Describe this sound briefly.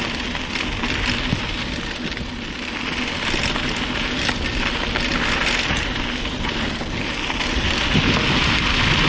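Mountain bike riding along a dirt trail: continuous noise of the tyres rolling over the dirt, with wind rumbling on the microphone in gusts that swell several times.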